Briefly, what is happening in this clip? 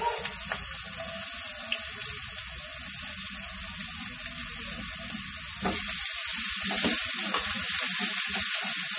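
Chopped onion, garlic and tomato sizzling in a little hot oil in a frying pan as they are sautéed and stirred with a spatula.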